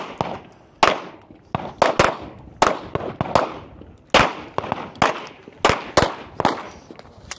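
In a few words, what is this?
gunfire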